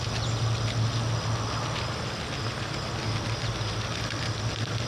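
An old foam-rubber roof gasket being slowly peeled from an aluminum camper roof, its adhesive and plastic membrane pulling away with a few faint crackles about four to five seconds in. A steady low hum and a steady high tone run underneath.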